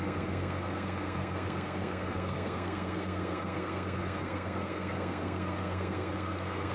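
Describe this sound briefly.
A steady low hum with an even hiss and a thin high whine over it, unchanging.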